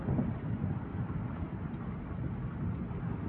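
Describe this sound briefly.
A car's engine running at a steady cruise, with tyre and road noise, heard from inside the cabin while driving. Now and then there is a light knock as the vehicle goes over bumps.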